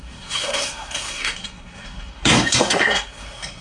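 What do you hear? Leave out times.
Scrap metal clinking and clattering.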